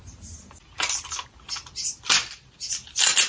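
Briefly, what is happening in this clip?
A few sharp metallic clicks and clacks from handling a pistol.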